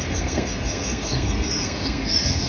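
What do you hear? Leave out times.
Outdoor ambience.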